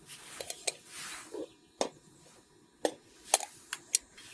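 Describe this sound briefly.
Metal parts of an aluminium stovetop espresso pot and a manual coffee grinder being handled and set down on a metal camping table.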